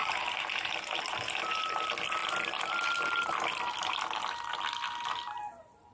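Coffee poured in a thin stream from a jebena into a small ceramic cup, a steady trickling fill that stops just before the end.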